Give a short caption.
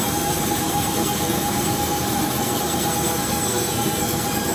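Light two-bladed helicopter running on the ground at idle: a steady engine and rotor drone with a constant high whine.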